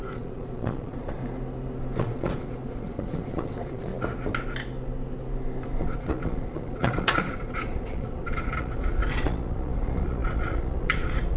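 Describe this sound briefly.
A knife and fork scraping and clicking against a plate as a steak is cut.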